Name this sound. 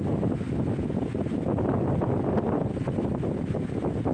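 station ambience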